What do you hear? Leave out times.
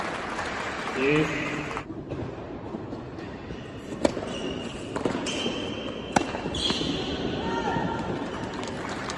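Tennis rally on an indoor hard court.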